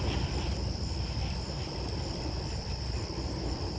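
Steady high-pitched insect chorus, a continuous even trill without breaks, with a faint low rumble beneath.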